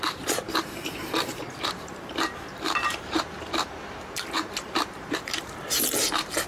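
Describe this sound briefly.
Close-miked eating sounds of abalone curry rice: wet chewing and mouth clicks in quick succession.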